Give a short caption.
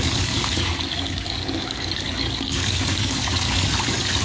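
Water running over and around a bathtub's chrome plughole strainer: a steady rush with bubbling.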